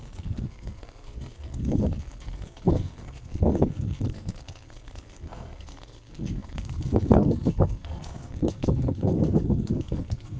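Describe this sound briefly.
Several horses walking on a trail, their hooves clip-clopping irregularly on gravel and dirt, heard from the back of one of the horses.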